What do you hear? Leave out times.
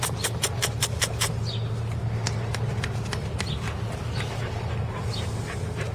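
Dogo Argentino puppies playing and wrestling on grass.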